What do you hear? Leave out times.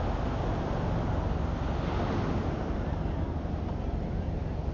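Steady beach ambience: surf washing onto the shore under wind buffeting the microphone.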